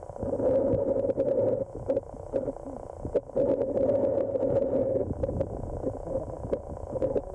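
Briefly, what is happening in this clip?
Muffled underwater noise picked up by a submerged camera.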